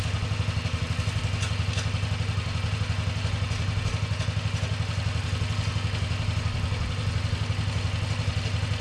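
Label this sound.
small engine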